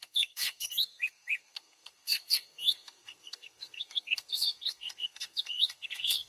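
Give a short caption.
Cucak ijo mini (small green leafbirds) calling: a fast, dense string of sharp chirps and short falling whistled notes from two birds answering each other as if fighting, mixed as a lure call for trapping the species.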